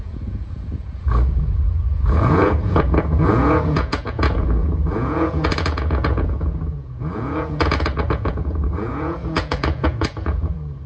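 BMW M5 F90's twin-turbo 4.4-litre V8 exhaust, revved repeatedly from idle, about a second in and then several more times, each rev sweeping up and falling back. Sharp crackles come in between the revs.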